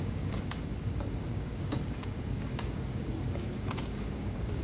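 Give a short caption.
Irregular light clicks and taps, about ten in all, from plastic push clips and trim pieces being handled and snapped back into place on a car's front end during reassembly.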